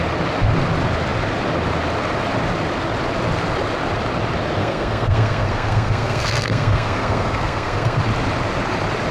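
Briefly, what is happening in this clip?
Rough lake waves washing and breaking over a rocky shore around a beached canoe, with strong gusty wind buffeting the microphone.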